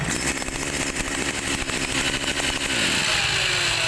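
Small two-stroke brush cutter engine running with a rapid putter. About three seconds in it gets louder, with a faint tone that slowly drops in pitch.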